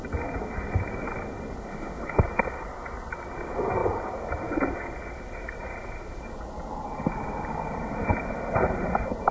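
Walking with a woven plastic sack carried on the shoulder: shuffling steps and rustling, with scattered soft knocks and one sharper knock about two seconds in.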